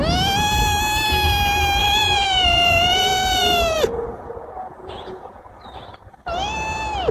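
Kitten meowing: one long, high meow of about four seconds that drops off sharply at its end, then a second, shorter meow near the end.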